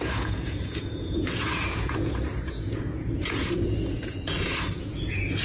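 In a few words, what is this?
food handling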